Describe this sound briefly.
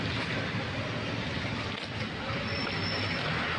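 Steady rumble of a running motor vehicle engine amid street traffic.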